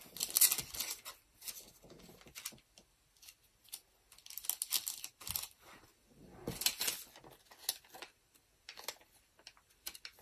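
Crinkling and rustling of a clear plastic tamper-proof bag as a foil booster pack is handled and sealed inside it. It comes in several short bursts, loudest about half a second in and again around seven seconds in.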